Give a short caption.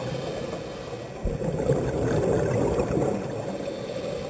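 Scuba diver breathing through a regulator.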